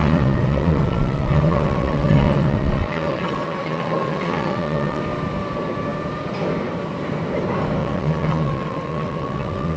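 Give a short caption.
Boat engines running: a steady low rumble with a faint whine above it that wavers slightly in pitch.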